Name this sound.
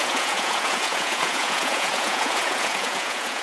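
stream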